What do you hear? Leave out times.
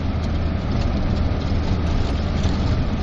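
A car driving with a steady low road rumble.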